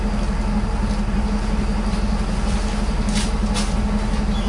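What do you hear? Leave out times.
Plastic rear light cluster knocking and clicking in a scatter of sharp taps as it is pushed and slid onto its mounting pins on the car body.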